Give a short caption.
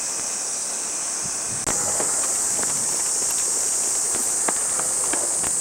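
Cicadas droning in a steady, high-pitched hiss.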